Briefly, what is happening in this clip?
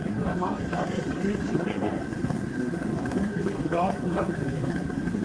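A small engine running steadily, with a thin high whine held over it and people's voices in the background.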